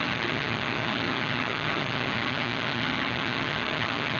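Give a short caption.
Pork and banana pieces sizzling steadily in a hot pan as the stofado sauce cooks down to a thick glaze.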